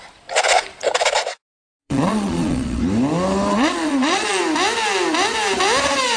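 A motorcycle engine revved in quick repeated throttle blips, its pitch rising and falling about two and a half times a second. Before it come a few short noisy bursts and a half-second gap.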